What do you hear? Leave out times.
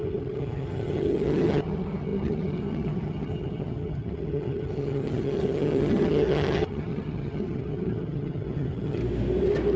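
Diesel engine of a tracked skid steer running steadily while grading a dirt trail, with the note and load shifting as it works.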